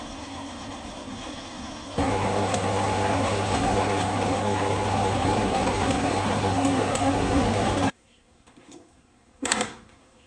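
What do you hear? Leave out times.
Metal lathe running steadily while the front of a steel tool holder is parted off.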